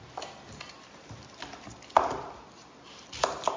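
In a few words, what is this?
knife chopping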